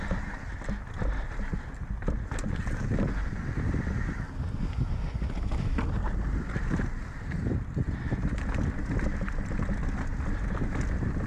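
Wind buffeting the microphone of a camera on a mountain bike descending a dry, rocky dirt trail, over tyres crunching on dirt and the frequent knocks and rattles of the bike over rough ground.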